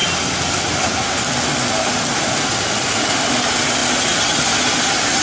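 Road traffic on a flooded street: cars and motorbikes driving through standing water, a steady watery hiss with engine noise. It cuts off suddenly near the end.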